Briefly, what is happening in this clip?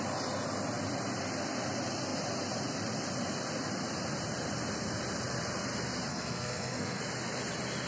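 Preet track-type combine harvester with a maize header running steadily while working through standing maize: a dense, even din of its diesel engine and threshing machinery.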